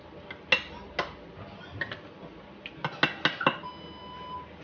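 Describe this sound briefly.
A wooden spoon knocks and scrapes against a stainless steel pot of pork and broth, and raw chicken pieces are dropped into the liquid. The result is irregular clunks, clinks and wet splashes.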